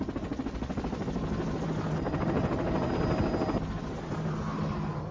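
Rapid, steady chopping like a helicopter's rotor, matched to a cat whirling its head. A thin high whistle runs through the middle, and the sound cuts off suddenly near the end.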